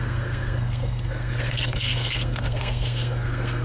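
Steady low electrical hum from the plugged-in supply of a home-made hydrogen (HHO) electrolysis cell drawing about 7 amps. Over it is faint fizzing of gas bubbling through the baking-soda electrolyte, with a few small clicks about two seconds in.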